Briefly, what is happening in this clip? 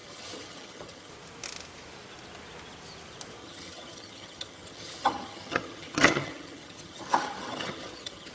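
Hands working a wiring harness and zip ties.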